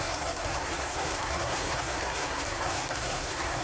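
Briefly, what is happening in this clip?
Steady snowstorm ambience: a constant windy hiss over a low rumble, with faint scattered crackles from a log fire.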